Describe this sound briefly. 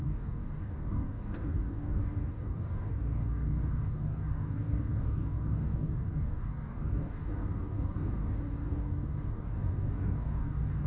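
Renault T480 truck's diesel engine and tyre rumble heard inside the cab while driving and pulling up to highway speed, the engine note shifting as it goes through the gears.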